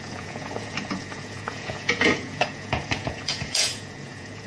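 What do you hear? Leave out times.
Kitchenware clatter at a stainless stockpot of simmering meat broth: the glass lid comes off and potatoes and carrots go in, with sharp clanks in a few clusters.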